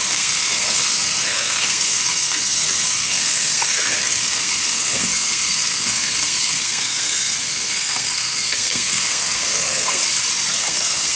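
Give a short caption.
Kitchen tap water running steadily onto whole tilapia in a stainless-steel bowl, splashing over the fish. A few light knocks break in here and there.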